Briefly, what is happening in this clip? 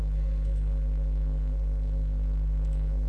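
Low, steady electrical mains hum picked up by the recording microphone.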